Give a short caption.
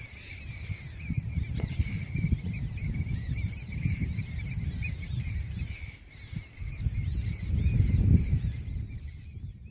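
Birds calling high-pitched and rapidly, over and over, with wind buffeting the microphone in gusts.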